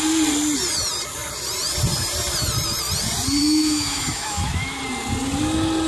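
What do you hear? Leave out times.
Small electric motors and gearboxes of a Huina 1593 RC excavator whining as the arm and bucket work. The pitch rises and falls and stops and starts in short runs, cutting off abruptly a few times.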